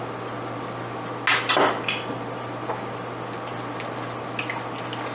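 A kitchen utensil clatters sharply against a nonstick pan about one and a half seconds in, followed by a few faint ticks and scrapes as a silicone spatula stirs thickened milk in the pan. A steady low hum runs underneath.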